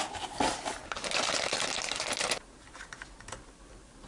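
LEGO plastic pieces handled and pressed together: a couple of sharp clicks, then about a second and a half of dense clicking and rubbing, then only faint ticks.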